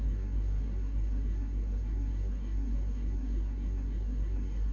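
Steady electrical mains hum on the recording: a constant low drone with its overtones and a faint high whine above it, unchanging throughout.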